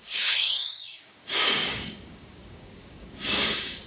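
A woman breathing audibly, three slow breaths with pauses between them.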